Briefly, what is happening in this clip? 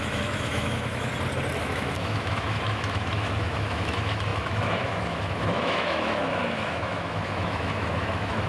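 Gas-engined 4x4 pickup pulling truck running flat out under load.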